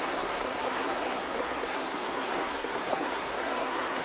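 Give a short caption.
Shallow river water rushing steadily over rock, with a few soft low thumps.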